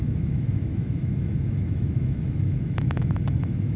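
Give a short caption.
Steady low rumble inside a jet airliner's cabin on descent: engine and airflow noise heard from a window seat beside the engine.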